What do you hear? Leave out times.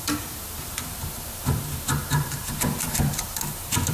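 A screwdriver tip clicking and scraping against the painted metal ball joint of a 1950s lamp arm.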